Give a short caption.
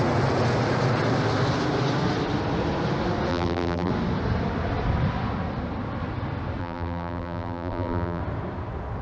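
DHL cargo jet climbing out just after takeoff and passing overhead.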